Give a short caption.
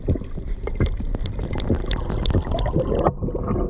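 Underwater water noise: a low rushing and gurgling with a steady crackle of small clicks.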